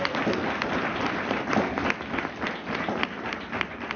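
Audience of schoolchildren applauding: many hands clapping together, with single sharp claps standing out from the steady clatter.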